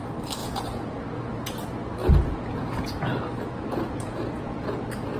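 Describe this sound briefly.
Scattered crunches of spicy corn snacks (Hot Cheetos puffs and Takis) being bitten and chewed.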